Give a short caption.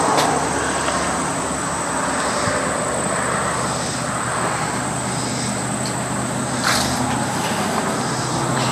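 Insects outdoors keeping up a steady, high-pitched trill, over faint outdoor background noise, with a few faint clicks.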